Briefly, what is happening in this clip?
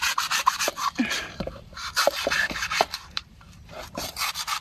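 A cleaver shaving and scraping the fibrous husk off a coconut on a wooden chopping block: rapid rasping strokes with sharp knocks of the blade.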